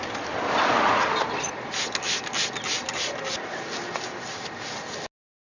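Cloth wiping and rubbing over a pickup truck's painted fender in a run of quick strokes; the sound cuts off suddenly near the end.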